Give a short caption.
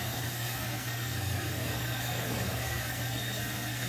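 Portable carpet extractor running steadily, its vacuum motor sucking through a stainless-steel floor wand that is pushed and pulled across the carpet in repeated strokes.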